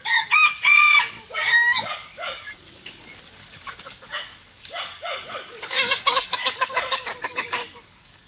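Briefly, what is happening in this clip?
Chickens clucking.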